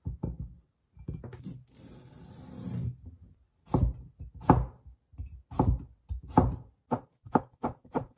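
Kitchen knife chopping cucumber on a plastic cutting board. A few strikes come first, then a longer drawn cut about a second in that grows louder, as the cucumber is sliced lengthwise. A steady run of chops follows and quickens near the end.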